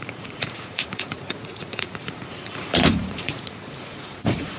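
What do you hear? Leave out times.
Small scattered clicks and taps of a bent wire hook working through the holes of a plastic racket grommet strip.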